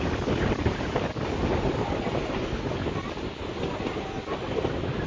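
Steady rushing noise on an open train car: wind buffeting the microphone over the running noise of the train on its rails and the rush of whitewater rapids in a swollen river alongside.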